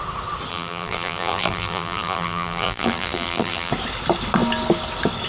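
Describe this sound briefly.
A knife slicing through a raw onion onto a wooden chopping board, each cut ending in a sharp tap on the wood at irregular intervals. Later come softer handling sounds as the onion slices are pushed apart into rings over a metal tray.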